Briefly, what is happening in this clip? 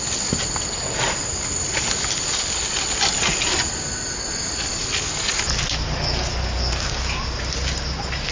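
Insects droning steadily in two high pitches.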